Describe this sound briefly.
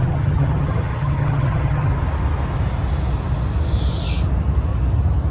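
Steady low rumble of vehicle engines running.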